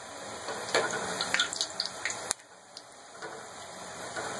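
Pakoras deep-frying in hot oil in a metal karahi, a steady sizzle. Clicks and scrapes come from the slotted metal spoon turning them in the first half, then stop suddenly, leaving the sizzle alone.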